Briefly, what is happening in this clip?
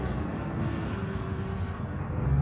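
Freight train's rear hopper and tank cars rolling away over the rails, with faint wheel squeal.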